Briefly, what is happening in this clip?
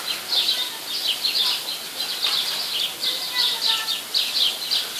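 Continuous high-pitched chirping from small animals, a dense, rapidly pulsing chorus.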